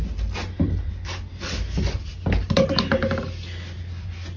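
Hands handling a lawnmower's oil dipstick: scattered clicks, taps and rubbing, with a short squeak about three seconds in, over a steady low hum.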